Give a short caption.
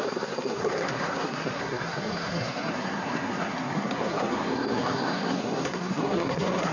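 Automatic car wash heard from inside the car.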